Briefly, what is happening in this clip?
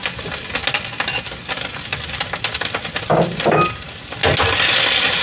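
Sardine sisig frying in a nonstick pan on a gas burner: faint sizzling with scattered light clicks of a utensil.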